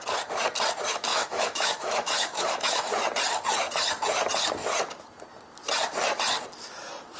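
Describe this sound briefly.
An HNT Gordon side rebate plane, the left-handed one of the pair, takes quick short scraping strokes along the side of a rebate to widen it for a fit that is still a little too tight.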